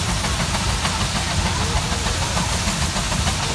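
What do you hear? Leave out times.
Steam traction engines working hard under load, their exhaust running in a fast, continuous beat; the hard draft is throwing sparks out of the stacks.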